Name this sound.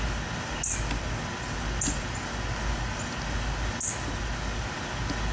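bird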